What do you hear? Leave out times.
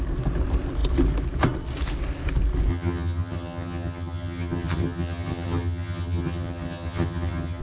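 Wind buffeting the microphone of an action camera moving fast down a dirt singletrack, over the rumble and hum of a mountain bike rolling along the trail, with scattered sharp clicks and ticks from the bike and trail.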